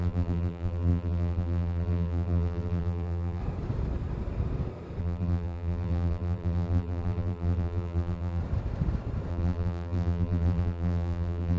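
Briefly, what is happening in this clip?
Wind buffeting the microphone over the running of a Honda Gold Wing's flat-six engine while riding along a road, with faint steady whining tones coming and going.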